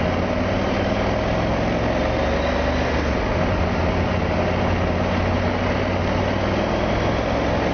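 KTM 890 SMT's parallel-twin engine running steadily while riding through traffic, under a steady rush of road and wind noise; its pitch dips slightly and comes back up midway.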